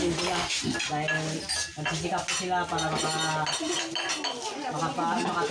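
Metal cutlery and dishes clinking and scraping, many short clicks in quick succession, over the chatter of voices.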